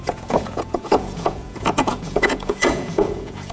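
Metal battery hold-down bracket being slid back into place over a car battery, with scattered clicks and knocks as it is handled, the sharpest about two and a half seconds in.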